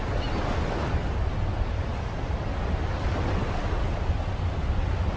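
Steady rushing noise of ocean surf, even throughout, cutting off abruptly just before the end.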